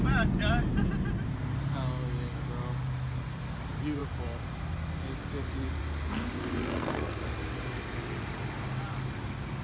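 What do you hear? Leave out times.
BMW 335i's N54 twin-turbo inline-six, fitted with upgraded 19T turbos, pulling at full throttle at high rpm in fourth gear, heard from inside the cabin, its pitch climbing.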